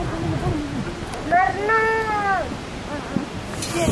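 An animal's high, drawn-out mewing cries that rise then fall in pitch: a faint lower one at the start and a louder one about one and a half seconds in.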